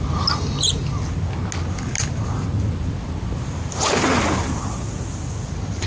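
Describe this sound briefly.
Lure cast with a spinning rod and reel.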